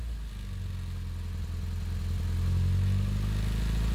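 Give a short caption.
Exhaust of a 1965 Morris Mini Cooper 1275S, a twin-carburettor 1275 cc A-series four-cylinder breathing through a three-branch manifold and the original Mk1 silencer, idling steadily.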